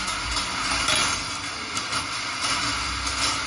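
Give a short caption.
Glass marbles rolling and rattling along a steel-wire marble run and its spiral lift, a steady rolling rattle broken by several sharp clacks as marbles knock against each other and the wire.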